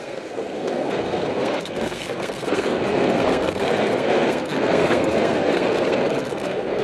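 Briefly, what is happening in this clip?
Wind buffeting the microphone while riding a cyclocross bike at speed over bumpy grass, with frequent sharp rattling clicks from the bike jolting over the ground.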